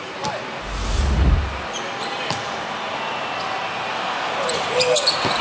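Basketball bouncing on a hardwood court, with a louder low thump about half a second in and sharper court clicks near the end, over a low arena background.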